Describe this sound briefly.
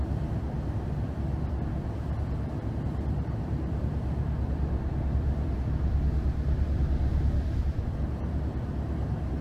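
Chao Phraya express boat's diesel engine running steadily under way, a low drone, with water rushing and splashing past the hull.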